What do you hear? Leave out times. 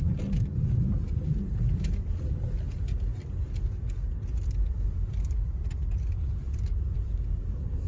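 Car cabin rumble: engine and tyre noise heard from inside a car driving slowly over a snow-covered driveway, a steady low rumble with faint scattered clicks.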